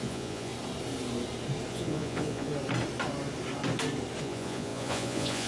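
Several short clunks and knocks as the Valeport RapidSV probe, a metal cylinder, is lowered into a plastic bin of water and bumps against it. The loudest comes about two and a half seconds in, with a pair of knocks about a second later.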